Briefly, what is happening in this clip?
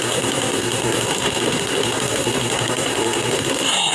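Yokogawa H10B halogen leak detector giving its audible signal as the probe is moved over the evaporator coil's copper return bends: a rapid, even ticking.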